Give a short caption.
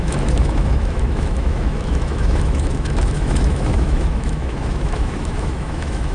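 Suzuki Jimny driving over a rough dirt road: a steady low engine and tyre rumble with frequent small knocks and rattles from the bumpy track.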